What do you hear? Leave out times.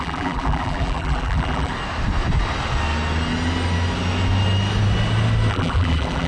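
Outdoor street ambience: an uneven low rumble with faint distant traffic.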